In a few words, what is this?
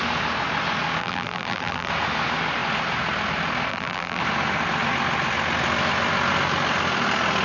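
truck engine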